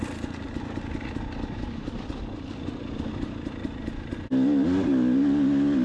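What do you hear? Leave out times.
Dirt bike engine running while riding a rough trail, with knocks and rattles from the bike over the ground.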